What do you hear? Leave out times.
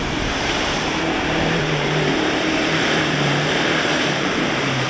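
Chevrolet Niva's four-cylinder engine held at high revs under heavy load as the SUV ploughs through deep mud and water, with water and mud splashing.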